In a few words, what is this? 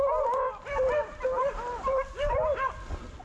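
beagle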